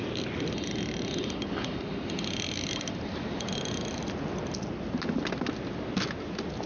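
Fishing reel being cranked steadily as a hooked fish is reeled in. A few sharp knocks come near the end, one much louder than the rest.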